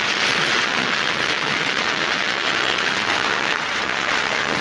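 Traffic on a flooded, muddy road: a steady hiss of tyres running through water and mud, with vehicle engines underneath.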